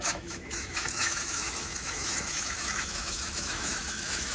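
Steady hiss of liquid coil cleaner sprayed in a stream onto a ductless mini-split's blower wheel to saturate it, with a few light clicks as it starts.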